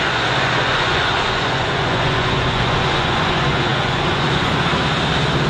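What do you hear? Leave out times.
Diesel locomotive engine running with a loud, steady low drone as a diesel-hauled train passes on the line.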